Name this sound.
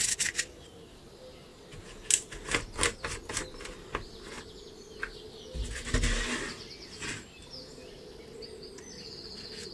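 gas torch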